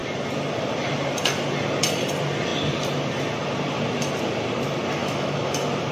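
A commercial gas-range burner flame running steadily under a roti, over a steady low hum. A few light metal clinks of tongs against the burner ring come through.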